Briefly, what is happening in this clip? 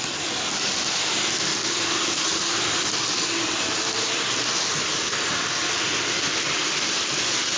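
N-gauge model trains running on Tomix canted track, giving a steady hiss of wheels on rail.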